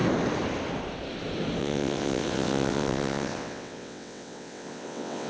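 Shallow surf breaking and washing in around the feet over a rocky shore, rising and falling with each wave, with wind buffeting the microphone.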